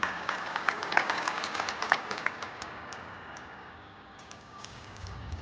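Scattered hand clapping from a small audience of spectators: a quick run of irregular claps lasting about two and a half seconds, then a few more claps near the end.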